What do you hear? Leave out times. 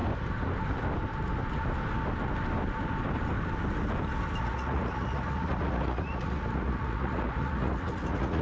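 Wind buffeting the microphone of a camera mounted on a road bike racing at 20–30 mph, with tyre and road noise, a steady loud rush. A thin steady high tone runs through it.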